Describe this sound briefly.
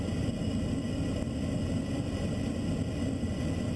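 A Transall C-160's two Rolls-Royce Tyne turboprop engines and propellers running steadily on the approach, heard from inside the cockpit: a loud, deep, unchanging drone with several thin steady whines above it.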